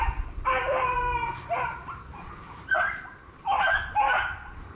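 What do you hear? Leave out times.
A pack of rabbit-hunting hounds baying on the trail of a running rabbit.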